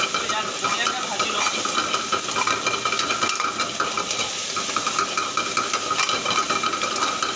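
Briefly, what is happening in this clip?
Metal ladle scraping and knocking rapidly against a steel wok as chopped garlic, ginger and onion sizzle in hot oil over a high gas flame, with a steady hum underneath.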